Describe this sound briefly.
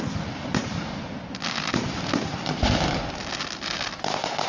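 Fireworks display.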